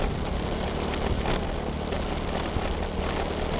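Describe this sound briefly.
Vehicle engine running steadily at cruising speed, almost buried under heavy wind buffeting and crackling rush on the microphone.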